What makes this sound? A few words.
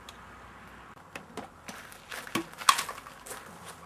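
footsteps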